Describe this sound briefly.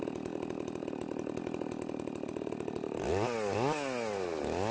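A new, not yet broken-in Farmertec Holzfforma G660 two-stroke chainsaw with a 36-inch bar cutting a dry hardwood log. The engine is under load and its pitch wavers as it bogs and recovers.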